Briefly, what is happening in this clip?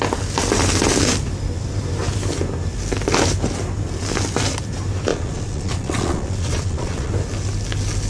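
Hands crushing and pressing into powdered gym chalk, the clumps crunching and crumbling.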